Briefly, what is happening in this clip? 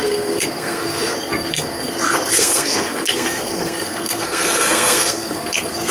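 A man eating rice and fish with his fingers: short wet clicks and smacks of chewing, and a few hissing breaths.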